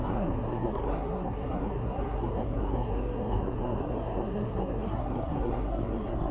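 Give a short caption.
Steady drone of a river tourist boat's engine under way, mixed with the rush of choppy water along the hull.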